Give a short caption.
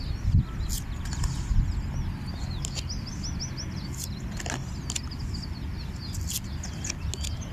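Birds chirping in quick, high, repeated notes over a steady low rumble.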